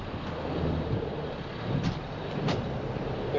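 Steady road traffic noise from cars and trucks passing, with a low engine hum that fades in the first half and two short sharp clicks in the second half.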